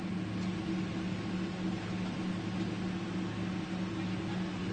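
Airliner cabin noise in flight, heard from a window seat over the wing: the steady drone of the jet engines and rushing air, with a low, even hum.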